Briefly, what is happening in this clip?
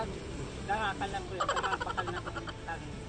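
Short bits of quieter speech, a few words at a time, over a steady hum of street traffic.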